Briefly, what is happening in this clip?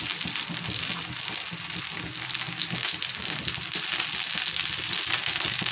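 Semolina-and-vegetable batter (suji chilla) frying in ghee and oil on a non-stick tawa: a steady, high-pitched sizzle.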